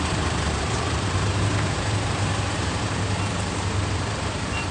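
Steady outdoor background noise: an even low hum under a constant hiss.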